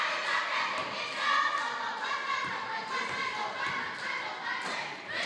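Several spectators' voices chattering and calling out in a school gym, with a few scattered thuds.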